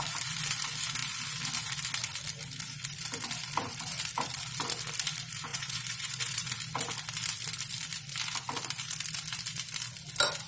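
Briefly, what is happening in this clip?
Chilla batter hitting a hot frying pan greased with ghee.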